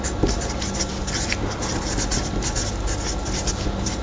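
Marker pen writing on paper: a run of short, faint strokes of the tip scratching across the sheet as words are written.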